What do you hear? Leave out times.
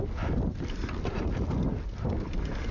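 Mountain bike ridden fast down a dirt trail: wind rushing over the microphone and the tyres and frame rattling with many small knocks over roots and bumps.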